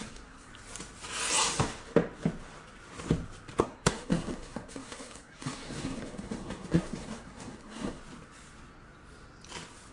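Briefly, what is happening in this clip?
Corrugated cardboard shipping case being handled on a tabletop.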